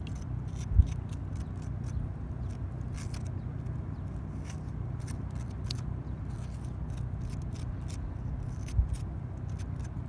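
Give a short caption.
Small knife scraping and cutting out the flesh of a green tomato: a run of quiet short scrapes and clicks over a low steady rumble.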